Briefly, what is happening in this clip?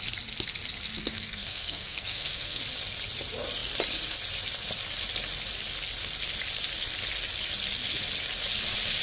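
Katla fish pieces coated in turmeric sizzling as they fry in hot oil in an iron kadai: a steady high hiss.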